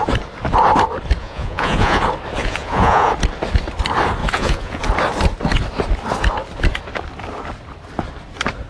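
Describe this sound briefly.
Footsteps on a rocky mountain trail with sharp clicks of trekking-pole tips striking rock.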